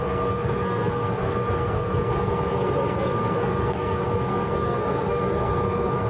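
Airliner cabin noise as a regional jet taxis after landing: the engines and air system give a steady rumbling hum with two steady whining tones over it. A faint click about four seconds in.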